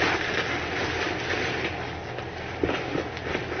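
Electric fan running steadily, a constant airy rush with a low hum underneath. A few light knocks and rustles of things being handled come near the end.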